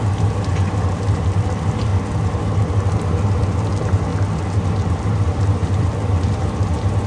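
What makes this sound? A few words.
boiling pot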